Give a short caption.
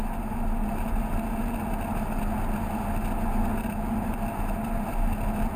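Mazda MX-5's four-cylinder engine running steadily at cruising speed, with tyre and road noise, heard from a GoPro mounted on the car.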